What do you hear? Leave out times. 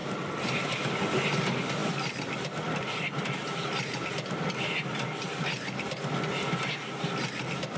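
Sea bass gutting machine running, loud and steady: mechanical clatter and motor noise with a constant tone through it.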